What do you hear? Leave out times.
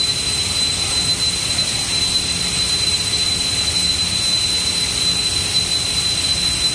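Haas EC550 horizontal machining center running, its spindle moving the tool about the fixture: a steady high whine over an even mechanical hiss and low hum.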